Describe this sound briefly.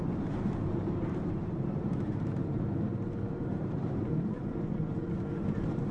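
Mitsubishi Fuso PA-MK25FJ city bus running along, with its diesel engine and drivetrain giving a steady low drone.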